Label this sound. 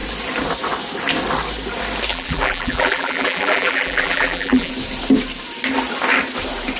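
sink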